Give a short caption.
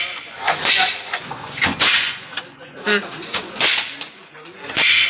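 Marble-stoppered goli soda bottles being popped open one after another.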